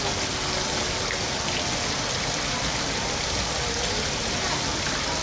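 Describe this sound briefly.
Fountain jets splashing steadily into the water of a stone basin, a constant rain-like hiss of falling water.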